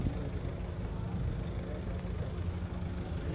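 Passenger van's engine idling close by, a steady low hum, with faint voices in the background.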